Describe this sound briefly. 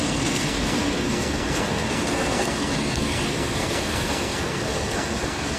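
Freight cars of a mixed manifest train rolling past at close range: a steady, loud rumble of steel wheels on the rails.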